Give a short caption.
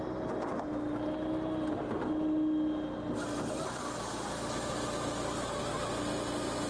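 Japa 395 firewood processor running off a tractor's PTO: a steady mechanical hum from the tractor and hydraulics.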